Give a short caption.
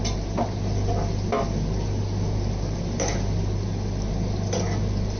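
Modaks deep-frying in hot oil in an aluminium kadhai.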